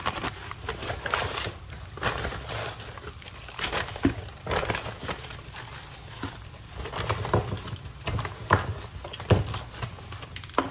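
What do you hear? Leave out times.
Kraft paper bag and plastic packaging rustling and crinkling in irregular bursts as hands unpack it, with a few sharper knocks as items are set down on the desk.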